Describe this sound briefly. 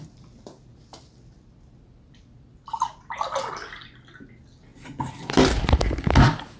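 Spilled orange juice dripping and splashing, with near silence in between.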